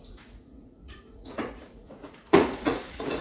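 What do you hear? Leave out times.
Kitchen sounds: a few faint clinks of dishes and utensils.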